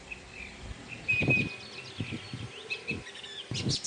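Birds chirping in short, repeated high calls, with a few brief low thuds in the middle, the loudest about one and a half seconds in.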